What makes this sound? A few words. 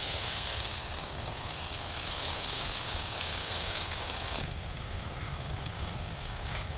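grilling meat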